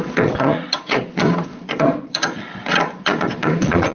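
Ratchet wrench clicking in short, uneven runs as a bolt on a tractor's fender bracket is turned.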